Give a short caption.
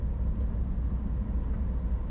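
Scania R440 truck's inline-six diesel engine and drivetrain running steadily on the move, a constant low drone with road noise and no change in pace.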